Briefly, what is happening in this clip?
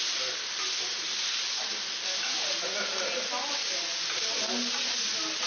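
Pineapple wedges sizzling steadily on a hot steel teppanyaki griddle.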